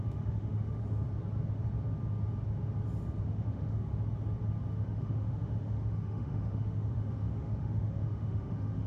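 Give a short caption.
Cabin noise of a Bombardier CRJ-900 airliner with its twin rear-mounted turbofan engines under steady power: a constant drone with a strong low hum and a few thin, steady whining tones above it.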